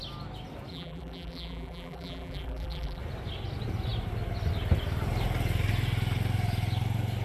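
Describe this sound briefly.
A motor vehicle passing close by.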